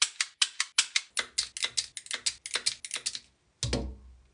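Ratcheting ferrule crimping tool clicking rapidly, about six sharp clicks a second, then a heavier clunk near the end.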